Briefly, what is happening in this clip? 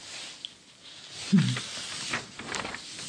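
Pages of a 1940 Good Housekeeping magazine being turned by hand: paper rustling and swishing.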